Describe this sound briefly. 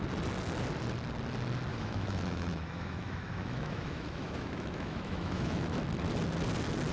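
Hexcopter's electric motors and propellers running in flight, heard from a camera mounted on the craft: a steady hum under a dense rush of prop wash and wind on the microphone.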